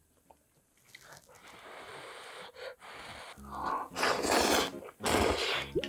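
A person slurping a big mouthful of instant ramen noodles, with two loud noisy slurps about three and a half and five seconds in.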